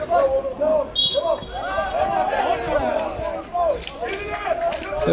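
Several voices shouting and calling out over one another across a football ground after a challenge between players, with a short, high referee's whistle blast about a second in, blown for a foul.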